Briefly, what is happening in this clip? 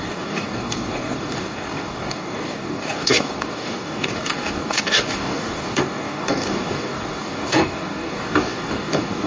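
Light clicks and taps of hands and small tools on a steel workbench.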